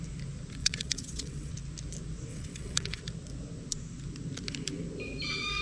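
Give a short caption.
9mm cartridges being pressed into a Glock 19 magazine: small sharp metallic clicks at an irregular pace, some in quick runs.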